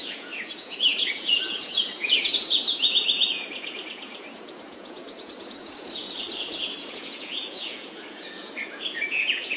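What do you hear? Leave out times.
Birdsong.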